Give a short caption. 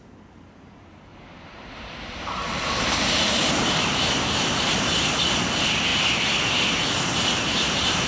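Shinkansen high-speed trains passing through the station at speed.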